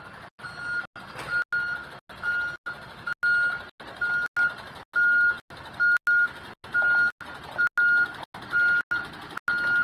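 Lorry's reversing alarm beeping, one high tone about twice a second, over the low running of its diesel engine. The sound is broken by many brief dropouts.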